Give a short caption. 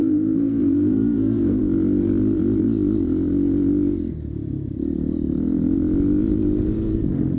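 Dirt bike engine heard from on board.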